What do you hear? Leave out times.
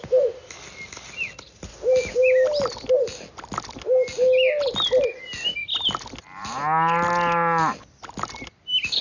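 Farmyard sound.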